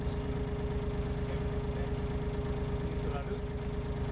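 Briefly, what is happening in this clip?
Komatsu WA20-2E wheel loader's 1,200 cc three-cylinder 3D78 diesel engine running steadily at an even speed, heard from inside the cab, with a steady whine over the rapid firing beat.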